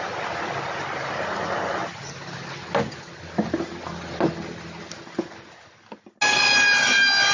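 Handheld butane torch hissing as it chars a pine board, the hiss dropping away about two seconds in, followed by a few sharp knocks as the board is handled. About six seconds in, a loud, steady whine of several tones starts abruptly.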